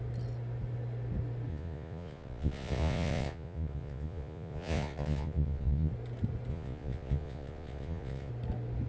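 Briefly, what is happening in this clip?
Industrial single-needle sewing machine stitching through a fabric bag handle, with a steady motor hum throughout and a few short bursts of noise as the fabric is fed and handled.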